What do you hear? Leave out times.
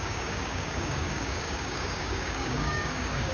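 Steady background hiss with faint, distant voices now and then.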